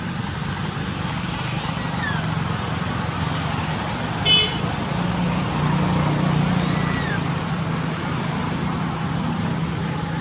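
Steady low rumble of distant road traffic, with a bird's short arched whistle repeating every few seconds and one brief sharp call about halfway through.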